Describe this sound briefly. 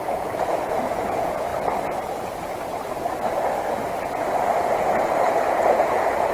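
Sea water washing and splashing against rocks at the foot of a breakwater.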